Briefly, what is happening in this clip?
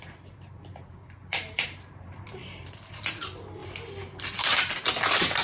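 Toy packaging being torn open and crinkled by hand in several bursts of rustling.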